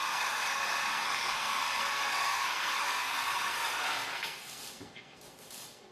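A power tool running steadily, stopping abruptly about four seconds in, after which only quieter clatter remains.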